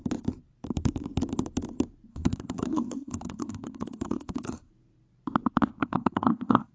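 Long fingernails rapidly tapping and scratching on an upside-down blue cup, in runs of quick clicks broken by short pauses, with a brief silence about five seconds in.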